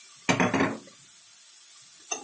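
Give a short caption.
Kitchen utensil and bowl clinking against a frying pan as beaten egg is poured in and stirred.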